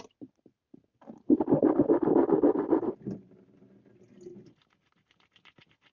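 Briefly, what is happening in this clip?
Water being poured and splashed into a small stainless-steel basin as hot and cold water are mixed for washing.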